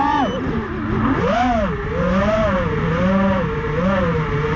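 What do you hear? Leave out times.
Racing quadcopter's four brushless motors (Racerstar 2205 2300kv, spinning three-blade 5045 props) whining in flight, the pitch rising and falling with the throttle.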